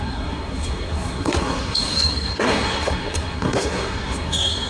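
Tennis rally on an indoor hard court: four sharp impacts of racket on ball and ball bouncing, the loudest, about three-quarters of the way through, a close forehand. Short high squeaks of tennis shoes on the court come in between, and the hits echo in the large indoor hall.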